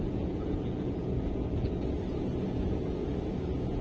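Steady drone of a turboprop airliner's engine and propeller heard from inside the passenger cabin, with low rumble, as the plane rolls along the runway after touchdown.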